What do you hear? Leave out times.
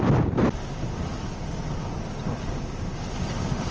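Strong tropical-storm wind buffeting the microphone over rushing storm-surge water.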